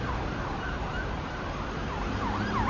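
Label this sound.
siren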